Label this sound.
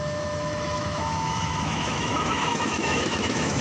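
train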